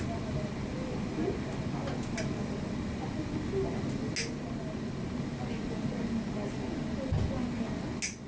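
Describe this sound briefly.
Nail nippers snipping a horseshoe-curved toenail.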